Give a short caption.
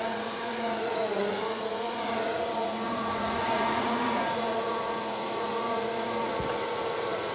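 Upright Bissell vacuum cleaner running over carpet: a steady motor hum and whine, with a few brief louder rushes as it sweeps past.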